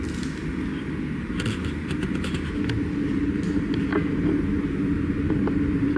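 Small clicks and scrapes of metal ear picks and cleaning tools being handled during ear cleaning, starting about one and a half seconds in, over a steady low room hum that gains a faint steady tone about two and a half seconds in.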